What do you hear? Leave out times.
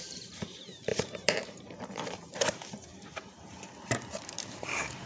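Cardboard box being handled and opened by hand: scattered taps, clicks and scrapes of the lid and sides.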